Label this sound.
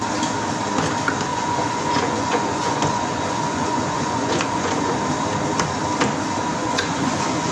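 fan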